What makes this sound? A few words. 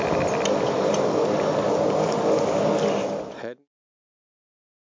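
airplane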